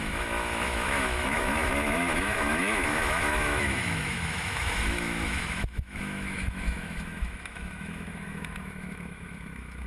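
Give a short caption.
Motocross bike engine revving up and dropping back repeatedly.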